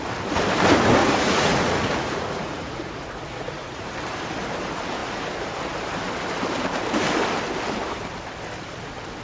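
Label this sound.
ocean waves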